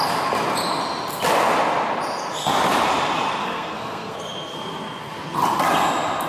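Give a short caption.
A rubber handball smacked by hand and slapping off the front wall in a rally.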